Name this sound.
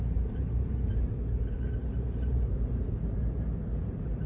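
rumble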